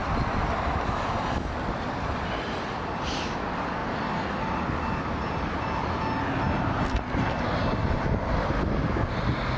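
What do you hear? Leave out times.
City street traffic of cars and trucks passing, a steady wash of road noise with a heavy low rumble.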